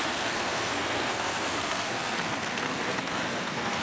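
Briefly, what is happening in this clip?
Steady rush of a waterfall in heavy flood.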